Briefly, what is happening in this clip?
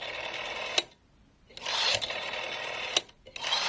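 Rotary telephone dial being pulled round and let go again and again.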